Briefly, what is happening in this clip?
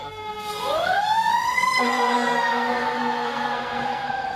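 A passing emergency-vehicle siren.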